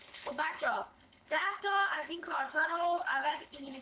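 Speech: a person talking, with a short pause about a second in.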